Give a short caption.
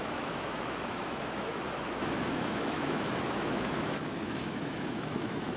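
Muddy floodwater rushing.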